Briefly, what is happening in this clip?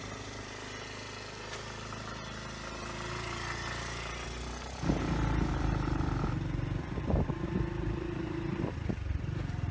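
A Yamaha Filano scooter's single-cylinder engine running and pulling away, its pitch slowly rising.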